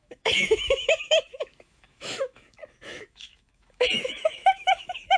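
A person laughing hard in two long bouts of rapid ha-ha pulses, the second bout starting about three and a half seconds in.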